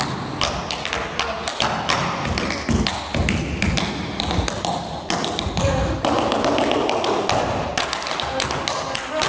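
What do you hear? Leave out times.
Tap shoes striking a wooden stage floor in a rapid, uneven run of sharp taps.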